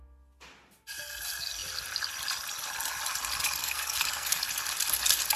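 Egg frying in hot oil in a pan: a steady sizzle with many crackling spits, starting abruptly about a second in.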